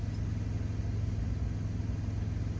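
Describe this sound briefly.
Semi-truck engine idling, a steady low hum inside the cab.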